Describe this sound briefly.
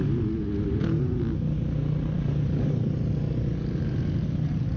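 Piranha P190 pit bike engine idling.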